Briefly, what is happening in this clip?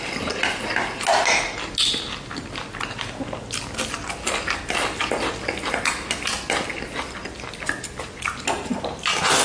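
Chopsticks scraping and clicking against a stainless steel bowl as sauce-soaked rice is shovelled into the mouth, with chewing in between.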